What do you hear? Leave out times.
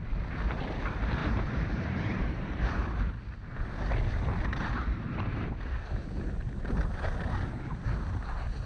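Wind buffeting the camera microphone at skiing speed, about 35–40 km/h, with the scrape of skis on packed snow.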